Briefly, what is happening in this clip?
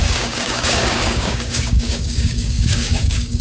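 Rustling and crinkling of packaging as products are handled and unwrapped, with handling bumps and a faint steady electrical hum underneath.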